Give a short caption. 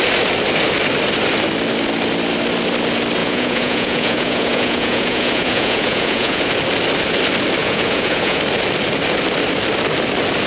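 Off-road motorcycle engine revving up and down as it is ridden over the course.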